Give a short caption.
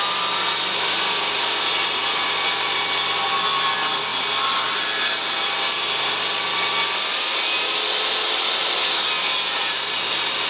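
DeWalt DW745S 10-inch jobsite table saw, its 15-amp motor running at full speed while the 24-tooth blade rips a 1x4 maple board lengthwise.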